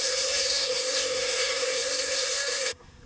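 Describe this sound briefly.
Sandblasting cabinet blast gun spraying abrasive onto rusty gun parts.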